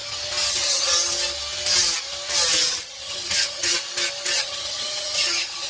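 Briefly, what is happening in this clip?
Electric angle grinder with an abrasive disc running with a steady motor whine, broken by repeated bursts of gritty grinding as the disc is pressed against the cut edge of a fibreglass helmet shell to smooth it.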